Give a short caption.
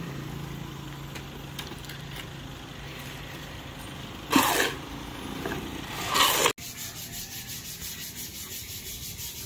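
Hand-sanding a white column: steady, repeated rubbing strokes of sandpaper on the painted surface.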